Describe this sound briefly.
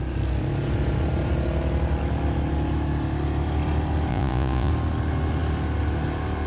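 ATV engine running loud and steady while riding.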